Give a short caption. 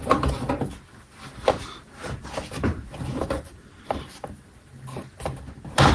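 A plastic air duct being handled and fitted into a microwave's sheet-metal housing.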